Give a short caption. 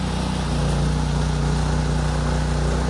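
Rear-tine rototiller's small gasoline engine running steadily while tilling sand into the soil.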